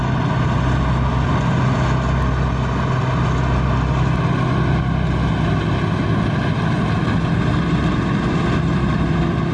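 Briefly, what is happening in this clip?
Claas Dominator 208 combine harvester's diesel engine running steadily at working revs while it harvests sunflowers, a constant loud drone with a low hum.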